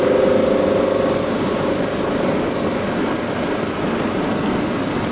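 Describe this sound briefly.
BMW E30 320is's S14 four-cylinder engine, fitted with Schrick cams, a carbon airbox and an Evo2 muffler, running at steady cruising revs under wind and tyre noise.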